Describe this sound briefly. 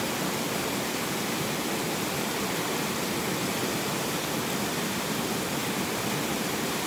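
River water rushing steadily over rocks and small cascades, an unbroken, even rush of white water.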